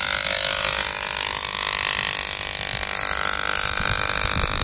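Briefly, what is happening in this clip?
Corded electric dog-grooming clipper buzzing steadily close by as it is run through a dog's thick fur, its tone wavering slightly as the blades meet the coat.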